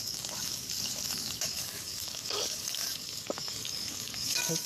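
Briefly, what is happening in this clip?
Hot oil sizzling steadily in woks over wood fires, with boiled eggs frying, and irregular sharp clinks of a metal spatula against the pan and plate.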